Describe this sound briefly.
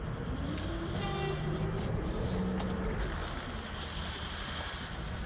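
A vehicle engine running steadily with a low hum.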